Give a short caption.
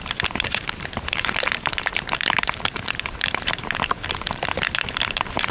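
Rain drops striking the sealed plastic housing of a GoPro camera in a downpour: a dense, irregular crackle of sharp ticks.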